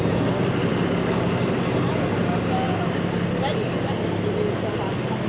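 Steady city street traffic noise: a low engine hum over road noise, with no single event standing out.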